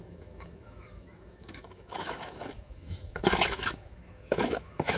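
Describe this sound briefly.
A trowel scraping and scooping wet mud mortar in a metal basin and working it onto hollow clay bricks, in a run of rough scrapes.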